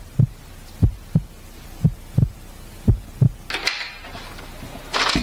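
Footsteps on a hard floor: eight low thuds in uneven pairs, about a pair a second, followed near the end by a couple of brief rustles of handling.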